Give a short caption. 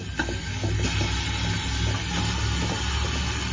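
Deer meat sizzling as it is sautéed in a hot stainless steel stockpot, with a wooden spoon stirring and scraping against the pot.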